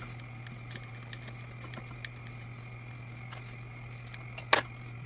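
Small clicks and taps of a hex key and a plastic drag-chain bracket being handled on a CNC router's gantry, with one sharper click near the end, over a steady low hum.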